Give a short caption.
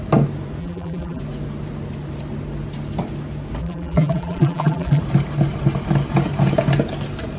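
Wire whisk beating flour into cake batter in a plastic bowl.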